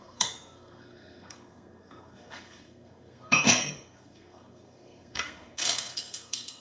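Kitchenware being handled: a couple of separate knocks, a ringing metallic clink about three and a half seconds in, then a quick run of clattering near the end, as cookware and utensils are moved about at the counter.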